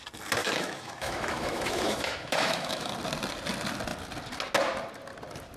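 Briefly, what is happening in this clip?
Skateboard wheels rolling on concrete and brick, broken by many sharp clacks of the board popping, hitting and landing, over a string of short skate clips.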